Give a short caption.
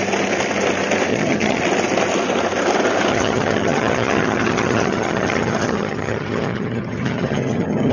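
Plastic toy dump trucks being towed on a string over dirt and gravel, their plastic wheels and bodies rattling and crunching over the ground.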